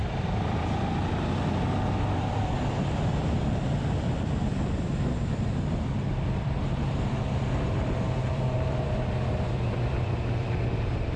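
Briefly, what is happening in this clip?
650cc sportbike engine running at a steady cruise, heard under heavy wind noise on the microphone.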